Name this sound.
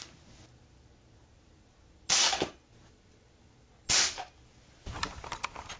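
pellet gun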